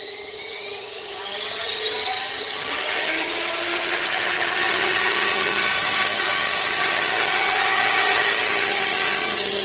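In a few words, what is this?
helicopter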